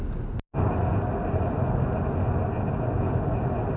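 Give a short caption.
Road and engine noise heard inside a moving car.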